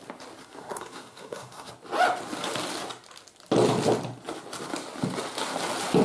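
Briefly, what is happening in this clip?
Rustling of a nylon stuff sack and crinkling of clear plastic bags as a folding camping cot is unpacked, with several sharp knocks as the bagged metal leg sections and poles are set down on a wooden table.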